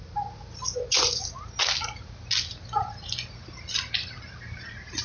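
A string of sharp clicks and crunches close to the microphone, irregular but roughly one every 0.7 s, the two loudest between one and two seconds in, over a faint low hum.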